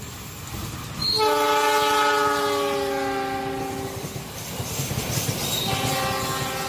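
CC206 diesel locomotive horn: a brief note right at the start, then a long loud blast from about a second in that sags slightly in pitch, and a second, softer blast from about five and a half seconds in. Underneath, the steady rumble and clatter of the passenger train's wheels on the rails as it passes.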